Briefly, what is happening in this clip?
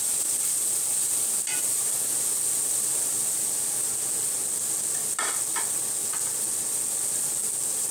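Spice paste and green chilies sizzling in hot oil in a metal pot, stirred with a wooden spatula that scrapes and knocks against the pot a few times.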